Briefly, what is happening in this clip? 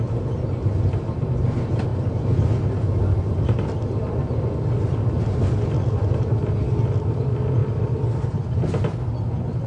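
Cummins ISL9 diesel engine of a 2009 NABI 40-SFW transit bus, heard on board while under way.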